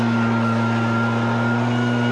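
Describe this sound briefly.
RedMax EBZ8560 two-stroke backpack leaf blower running steadily at a constant pitch with a strong rush of air.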